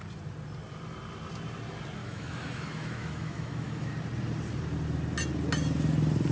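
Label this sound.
street traffic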